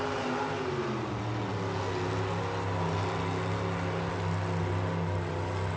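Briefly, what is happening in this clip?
Stock-class pulling tractor's engine running hard as it drags a weight-transfer sled down the track.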